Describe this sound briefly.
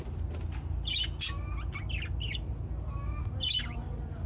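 A flock of budgerigars chattering.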